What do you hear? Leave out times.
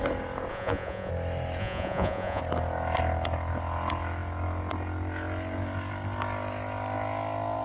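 A 1/4-scale Spitfire radio-controlled model flying overhead, its motor and propeller droning steadily, the pitch rising and falling slowly as it circles.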